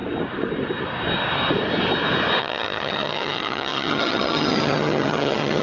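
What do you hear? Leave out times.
Boeing 767 twin-engine jet airliner on final approach, flying low overhead: loud jet engine noise with a high whine that falls in pitch as it passes. After a sudden cut, another 767 is heard approaching from a distance.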